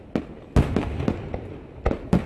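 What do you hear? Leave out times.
Aerial firework shells bursting.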